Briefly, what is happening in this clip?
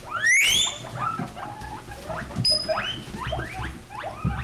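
Guinea pigs wheeking.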